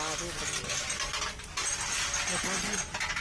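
Rapid metal clinks and clatter of steel engine parts and tools being handled, with a few louder clanks among them.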